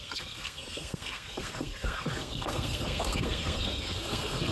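A flock of free-ranging chickens clucking quietly, with scattered short clicks.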